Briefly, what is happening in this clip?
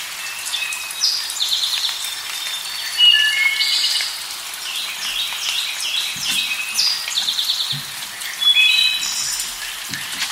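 Several songbirds singing at once: overlapping chirps, trills and short whistles.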